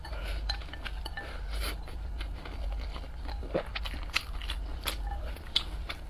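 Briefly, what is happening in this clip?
Close-miked eating sounds: chewing mouthfuls of rice with many small wet mouth clicks, and chopsticks clicking against a glass bowl, over a steady low hum.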